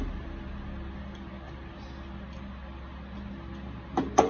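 Hand tools and a bolted battery pack handled on a wooden table: quiet handling over a low steady hum, then two sharp metallic clacks near the end as the long-nose pliers are put down.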